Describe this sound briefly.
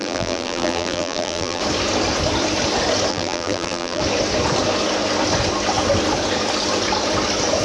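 Submersible aquarium pump running, water trickling and splashing steadily into the tank with a low steady hum.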